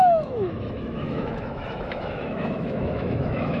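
A man's voice trails off in a falling 'ooh' in the first second, then steady rushing noise of wind and water around the kayak on open sea.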